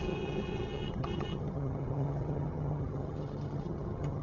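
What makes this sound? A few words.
car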